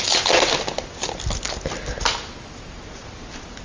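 Foil wrapper of an Upper Deck hockey card pack being torn open and crinkled by hand, crackling for about two and a half seconds, then going quiet.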